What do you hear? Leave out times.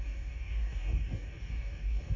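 Kitten purring while her head is scratched: a steady low rumble.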